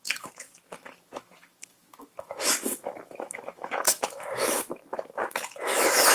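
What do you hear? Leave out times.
Close-miked eating of creamy toowoomba fettuccine: wet chewing with many small mouth clicks.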